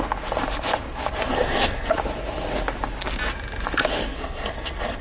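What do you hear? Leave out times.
Rustling and scraping of a nylon buttpack's fabric as small fire-making items are pushed into one of its pockets, with scattered light clicks and knocks.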